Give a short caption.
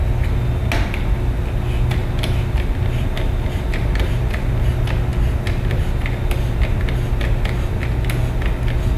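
Small plastic clicks and ticks from a car's exterior door handle mechanism as it is worked by hand.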